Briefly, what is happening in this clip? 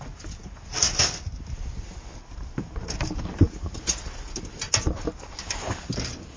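Sheep shuffling in a livestock trailer: irregular hoof clatters and knocks on the trailer floor and metal mesh sides, over a low rumble.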